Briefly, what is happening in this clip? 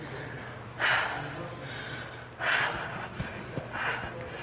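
A woman breathing hard from exertion.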